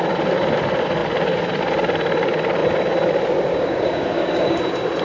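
Sightseeing helicopter taking off, its engine and rotor running with a steady, even sound.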